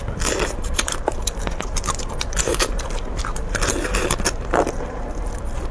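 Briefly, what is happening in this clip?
Close-miked eating sounds: irregular crackles and clicks as seafood shells are cracked and pulled apart by hand, with chewing.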